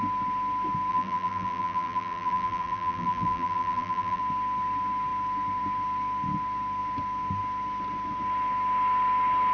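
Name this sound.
CB radio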